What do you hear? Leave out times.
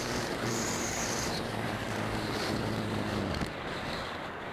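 Onboard sound of a Phoenix 2000 RC glider: heavy wind rush over the airframe with the electric motor and propeller whining.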